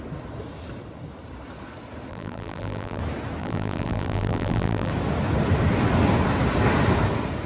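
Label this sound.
ocean waves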